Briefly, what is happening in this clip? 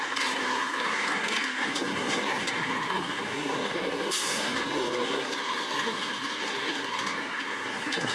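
Peterbilt 320 garbage truck with an automated side-loader body running, its engine and hydraulics giving a steady whine.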